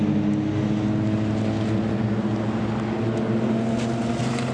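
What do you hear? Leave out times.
Mazda RX-8's rotary engine running under power as the car drives along.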